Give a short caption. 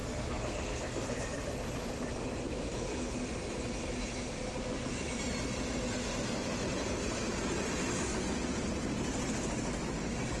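Freight cars of a CSX manifest train rolling past close by at speed, with a steady, loud noise of steel wheels on the rails.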